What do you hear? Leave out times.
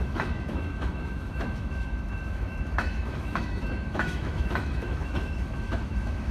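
Loaded freight hopper cars rolling past close by. Steel wheels click over the rail joints on a steady low rumble, with a thin high ring held throughout.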